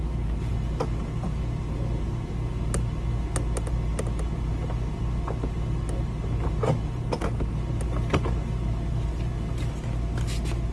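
Irregular light clicks and taps from a self-propelled lawn mower's drive linkage as its drive cable is pulled from the handle, over a steady low hum. The engine is not running.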